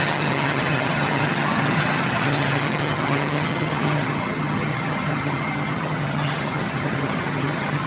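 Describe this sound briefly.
R142 subway train pulling into an underground station. Its wheels clatter over rail joints as it runs in, and a few thin high squeals come from the wheels and brakes as it slows to a stop.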